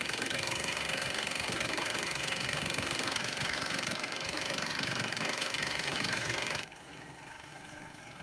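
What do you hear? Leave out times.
Tractor's diesel engine running steadily under load as it powers a tube-well boring rig, with muddy water from the bore gushing out of the outlet pipe into a pool.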